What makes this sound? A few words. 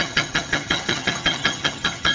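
hydraulic breaker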